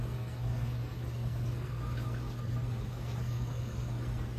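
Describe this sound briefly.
Steady heavy rain falling, with water pouring and dripping, without thunder.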